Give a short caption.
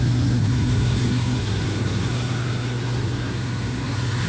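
Husqvarna ride-on mower's Kawasaki FH-series 21 hp V-twin engine running at a steady speed, its loudness swelling and easing.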